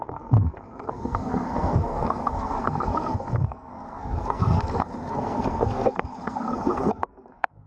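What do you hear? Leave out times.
Small waves and wind at the sea surface.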